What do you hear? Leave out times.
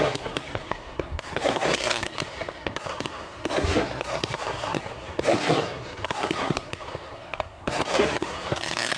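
Aerial fireworks firing and bursting in quick succession.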